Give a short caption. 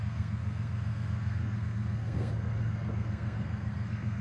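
Union Pacific diesel freight locomotives approaching and passing close by with a steady low rumble. The air horn sounds.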